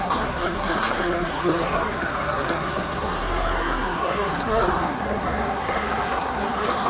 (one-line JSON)
{"title": "Manlleu, Barcelona, España - Col-legi el Carme", "date": "2012-10-06 12:49:00", "description": "Col-legi el Carme", "latitude": "42.00", "longitude": "2.28", "altitude": "454", "timezone": "Europe/Madrid"}